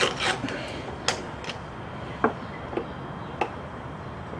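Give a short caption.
Hand-handling noise of a carburetor air-intake piece and its gasket being fitted onto a small mower engine: scattered light clicks and taps with some rubbing.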